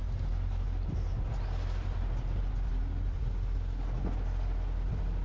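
A fishing boat's engine running with a steady low drone.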